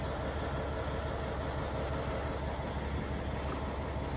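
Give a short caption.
Semi truck's diesel engine idling steadily at a truck-stop fuel island while diesel is pumped into its tank, a constant low hum.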